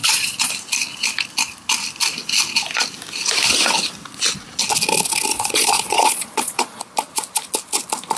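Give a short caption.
Wooden pestle pounding and grinding dried red peppers in a wooden mortar: a run of sharp knocks with the crunch of the brittle pepper being crushed.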